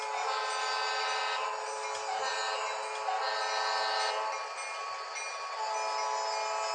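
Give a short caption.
Model diesel locomotive sound from a small speaker: a steady engine note, with a multi-chime air horn sounding two long blasts, a short one and a long one, the grade-crossing signal.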